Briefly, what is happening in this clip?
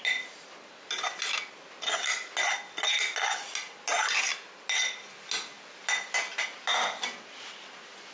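A steel spoon scraping and knocking against a stainless steel pan, with short metallic rings, as roasted sesame seeds and grated coconut are emptied out of it into a glass bowl.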